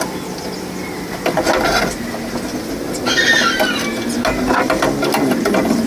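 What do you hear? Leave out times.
Irregular clinks and clatters of steel square tubing and hand tools being handled and bolted together on a metal workbench.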